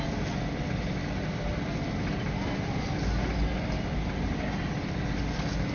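An engine idling steadily nearby: an even low rumble with a steady hum.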